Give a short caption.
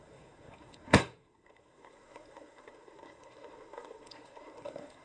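A Mr. Coffee automatic drip coffee maker working faintly as it heats water and starts to brew.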